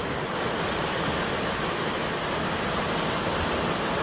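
Steady rushing of the Yakima River's current tumbling over a shallow riffle, an even wash of water noise with no break.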